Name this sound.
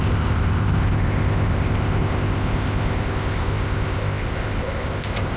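engine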